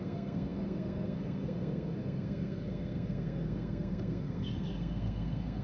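Steady low-pitched rumbling background noise, with a brief faint high beep about four and a half seconds in.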